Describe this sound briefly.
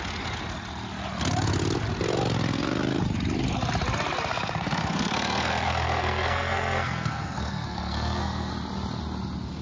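Four-wheeler ATV engines revving, the pitch climbing and falling again and again as the throttle is blipped and held.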